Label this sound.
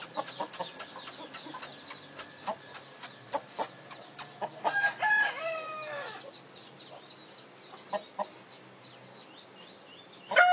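rooster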